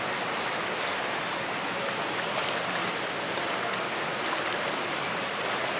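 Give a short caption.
Steady rushing wash of water and wind, an even hiss with no distinct engine note or other events.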